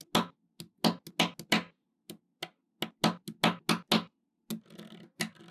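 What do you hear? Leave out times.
Small magnetic balls clicking and snapping together in quick runs as rows and slabs of balls are pressed onto a build, with longer stretches of dense rattling.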